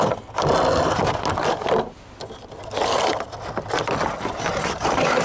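Hard-plastic rocket-launcher rail being pulled out of its cardboard box: cardboard and plastic scraping and rustling in several noisy stretches, loudest right at the start.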